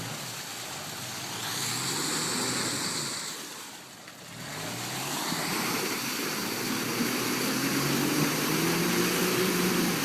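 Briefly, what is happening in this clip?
Mitsubishi Pajero engine revving hard with its wheels spinning in deep muddy water, throwing up a loud rush of splashing, as the 4x4 struggles to get out. The revs climb in two long surges with a brief dip between them.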